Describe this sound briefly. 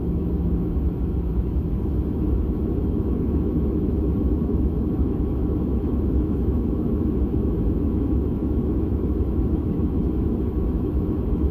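Steady low rumble inside the cabin of a Boeing 737-800, its CFM56-7B engines running as the jet taxis slowly on the ramp, with a few faint steady whines.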